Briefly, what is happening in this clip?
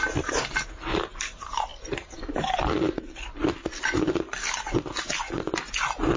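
Close-miked crunching of ice cubes and shaved ice being bitten and chewed, a continuous run of sharp, irregular crackles.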